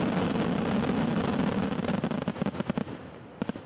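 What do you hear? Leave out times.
Aerial fireworks display.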